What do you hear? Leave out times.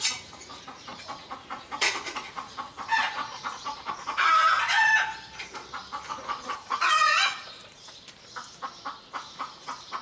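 Chickens clucking.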